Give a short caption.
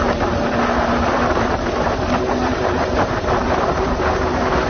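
Personal watercraft engine accelerating hard from low speed.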